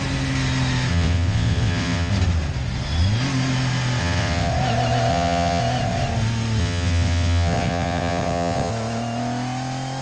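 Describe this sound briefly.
Metro 6R4 Group B rally car's naturally aspirated V6 at full racing pace, revving up and falling back with each gear change and corner.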